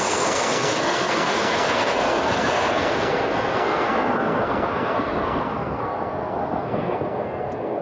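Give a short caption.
Boeing 737-900's twin CFM56 turbofan engines on final approach, passing low overhead.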